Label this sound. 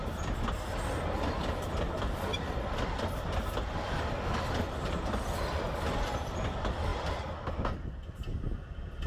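diesel train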